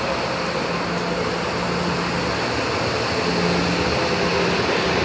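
Subway train running, heard from inside the car: a steady rumble with a low hum that comes and goes, growing a little louder past the middle.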